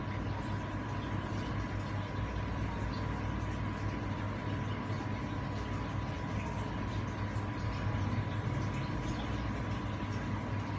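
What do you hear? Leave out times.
Aquarium air stone bubbling steadily, with many tiny bubble ticks over a steady low hum and a thin high tone.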